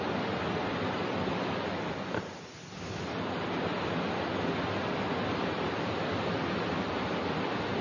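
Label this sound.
waterfall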